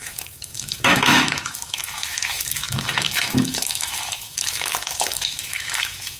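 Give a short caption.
Hands kneading and squeezing crunchy slime full of small beads in a glass bowl: dense crackling and popping with sticky squelches.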